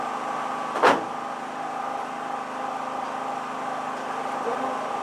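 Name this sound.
car engine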